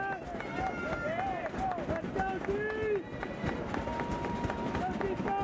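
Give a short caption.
Many voices of spectators and players shouting and calling over one another, short overlapping cries one after another, during a youth American football play.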